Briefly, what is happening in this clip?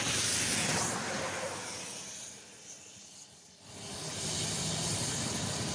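Vehicles passing on a wet road.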